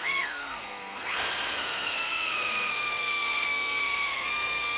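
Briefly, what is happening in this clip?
Variable-speed pneumatic air drill with a number 40 bit drilling a pilot hole through aluminium sheet.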